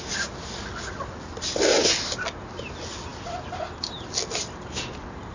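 A steel shovel scraping and scooping wet cement mortar in a rubber basin, in short repeated scrapes, with chickens clucking.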